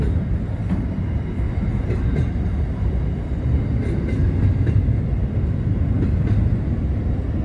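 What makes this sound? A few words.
freight train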